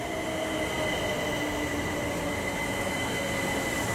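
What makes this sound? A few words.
electric train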